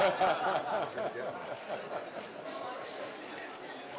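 A small group laughing and chatting in a room, loudest right at the start and then dying down to murmured talk.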